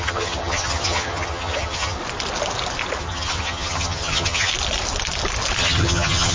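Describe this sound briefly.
Aquarium water trickling and bubbling steadily, with many fine crackling ticks.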